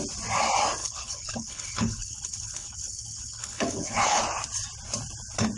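Wooden spatula knocking against and scraping across a nonstick frying pan as a flatbread is pushed around in it: four short sharp knocks and two longer scrapes, over a steady faint hiss of frying.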